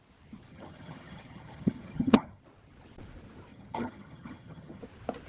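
Metal ceiling-fan parts handled on a wooden workbench: scattered knocks and clicks, the sharpest about two seconds in and again just before the end.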